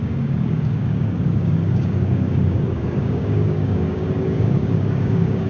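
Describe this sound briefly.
Steady rumble of road traffic.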